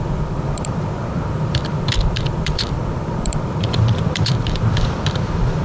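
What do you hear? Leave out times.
Computer keyboard typing: scattered single keystrokes and short irregular runs of clicks, over a faint steady low hum.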